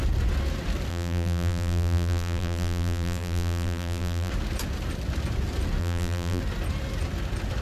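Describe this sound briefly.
Car driving on a wet road in the rain, heard from inside the cabin: a steady low rumble of engine and tyres, with rain on the car and a few sharp ticks.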